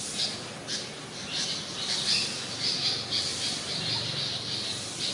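Steady high-pitched insect buzzing, with a few short squeaky calls over it in the first couple of seconds.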